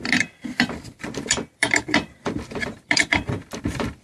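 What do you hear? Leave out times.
Ratchet wrench clicking in runs of quick clicks with short pauses between, as the bolt and lock nut on an angle grinder's mounting bracket are tightened down.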